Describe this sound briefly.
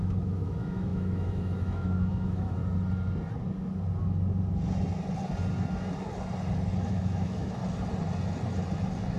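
Kubota rice combine harvester's diesel engine running steadily under load as it cuts rice, a constant low hum.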